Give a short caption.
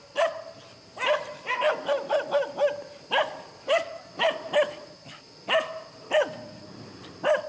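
Dogs barking repeatedly in quick, short barks that come thick for most of the stretch.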